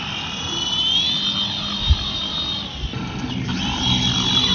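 Velocity mini infrared-controlled toy helicopter's small electric motor and rotor blades whining as it spins up and lifts off. The high whine rises in pitch about a second in and again a little past halfway, with two short low thumps in between.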